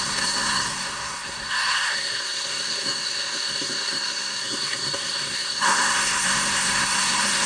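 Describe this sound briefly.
Vertical milling machine running.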